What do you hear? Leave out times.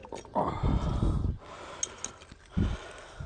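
Steel mower lift being levered up under a lawn tractor: repeated clicks and metal knocks from its linkage and pins.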